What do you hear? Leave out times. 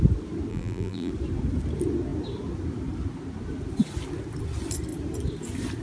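Outdoor yard sound with a steady low rumble of wind and phone handling, light clinking of a dog's collar tags as the leashed dog sniffs around, and faint short bird chirps repeating in the background.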